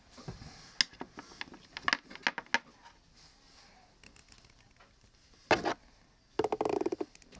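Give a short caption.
Fingers tapping and rubbing right at a phone's microphone, ASMR-style.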